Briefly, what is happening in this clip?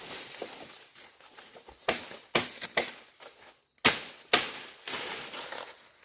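Bamboo being chopped with a blade: many sharp, irregular strikes, a few at a time with short pauses between, and a couple of longer rustling stretches.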